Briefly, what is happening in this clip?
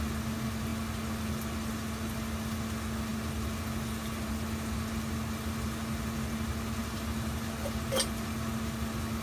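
Steady low hum and rumble of a lit gas stove burner under a pot.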